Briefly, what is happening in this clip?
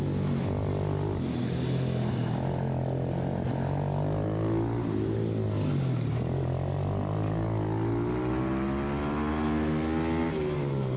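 MRF 120 pit bike's small single-cylinder engine revving up and down lap after lap.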